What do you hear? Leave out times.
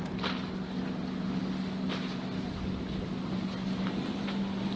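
Twin 200 hp outboard motors on a center-console boat running at cruising speed, a steady drone, with wind on the microphone.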